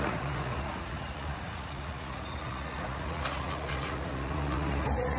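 Steady low rumble of road traffic around a street food stall, with a metal spatula scraping and clinking against the frying pan a few times.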